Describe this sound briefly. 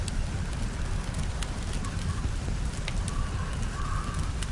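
Wood fire crackling with scattered sharp pops over a steady low rumble of blizzard wind.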